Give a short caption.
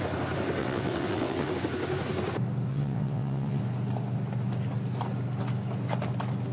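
Gunfire from rifles firing blanks on a film set.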